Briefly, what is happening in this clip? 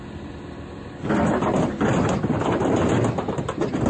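Caterpillar excavator demolishing a building: metal siding, roof panels and debris crashing, scraping and clattering in its bucket and thumb over the excavator's running diesel engine.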